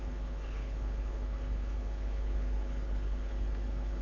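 Steady electrical mains hum: a low buzz with a stack of even overtones that stays unchanged throughout.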